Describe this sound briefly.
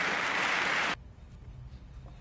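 Table tennis rally: the ball clicks sharply back and forth off the rubber-faced bats and the table, a quick run of strikes, some with a short ringing ping.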